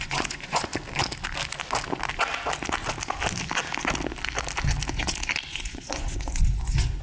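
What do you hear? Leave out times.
A kitten chewing and tearing at a chunk of raw tuna.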